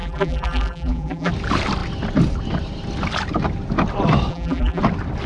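Water slapping and lapping against a kayak hull in irregular knocks and splashes, over a steady low wind rumble on the microphone.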